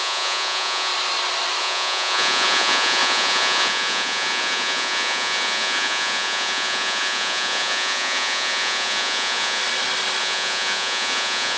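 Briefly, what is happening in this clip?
A vacuum dust extractor runs steadily while power drilling cuts into a wall: a core drill bores a large round hole for a ventilation duct, with the dust drawn off through the vacuum hose.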